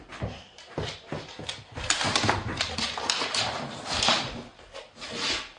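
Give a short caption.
A chocolate Labrador snuffling and nudging right at the microphone.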